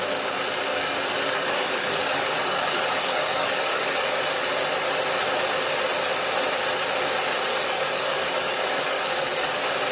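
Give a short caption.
Hobby metal lathe running with a rotary flattening tool spinning in the chuck, taking a light facing cut of a few tenths of a millimetre on a workpiece held in a vise.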